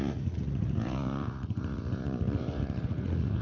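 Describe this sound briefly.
Small off-road motorbike engine running hard under throttle, heard from on board.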